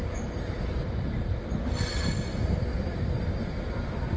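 Train moving through a station with a steady low rumble, and a brief high-pitched metallic squeal from its wheels about two seconds in.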